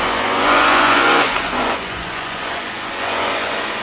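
Motorcycle engine revving hard, its pitch rising for about a second before the throttle is shut off abruptly. The engine swells again more softly a little later.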